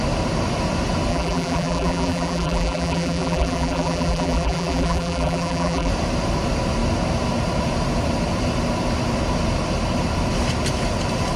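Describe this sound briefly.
Steady flight-deck noise of a Boeing 737-800 descending on approach: a constant rush of air and engine and air-conditioning hum that does not change.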